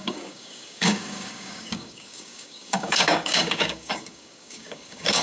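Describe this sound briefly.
Metal clanking and knocking from work at a hand-operated tube bender bending steel tubing.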